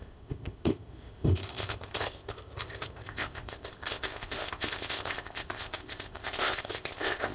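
Bowman baseball card pack wrapper being torn open and crinkled by hand. After a couple of light taps, a continuous crinkling and tearing starts about one and a half seconds in and grows louder near the end.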